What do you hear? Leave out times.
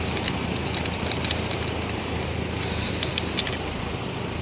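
Scattered small clicks and taps of hands working an inline fuse holder and battery wiring, over a steady low hum.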